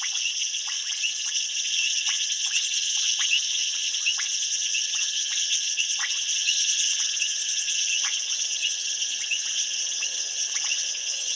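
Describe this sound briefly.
Night chorus of insects and frogs: a steady high-pitched trill.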